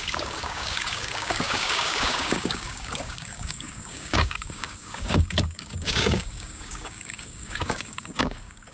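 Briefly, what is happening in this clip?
Kayak paddling on a fast-flowing river.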